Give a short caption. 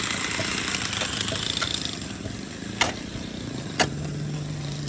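A jackhammer-type breaker hammering on a construction site.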